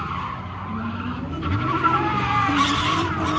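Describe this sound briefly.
A car doing donuts, its tires squealing throughout.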